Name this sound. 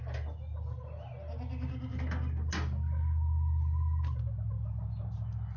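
goat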